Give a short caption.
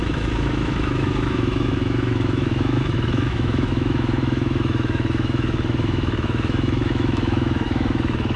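Dirt bike engine running steadily under way on a trail ride.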